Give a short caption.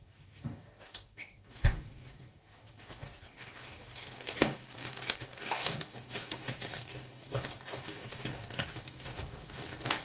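Kitchen handling sounds: a frying pan and utensils knocking and clinking, with a few sharp knocks among quieter clatter.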